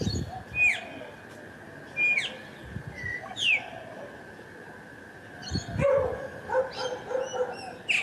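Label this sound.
birds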